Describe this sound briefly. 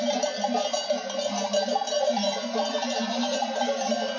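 Dozens of traditional Provençal sheep bells (platelles, piques, clavelas and redons) clanking and jangling continuously and densely as a large flock of sheep and goats walks past.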